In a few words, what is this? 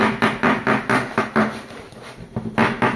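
knife cutting plastic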